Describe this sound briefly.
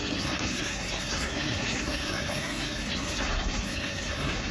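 Folded dough squares frying in shallow hot oil in a pan: a faint, steady sizzle with scattered small crackles.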